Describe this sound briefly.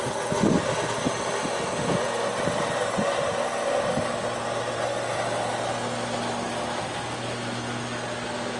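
Small radio-controlled truck's electric motor and gearbox whining as it drives on concrete while towing a metal trailer, the whine rising and falling in pitch as it speeds up and slows, with tyres rolling on the concrete.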